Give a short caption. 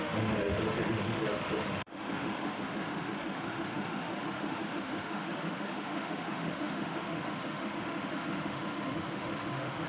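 Steady background noise with faint, indistinct voices in it.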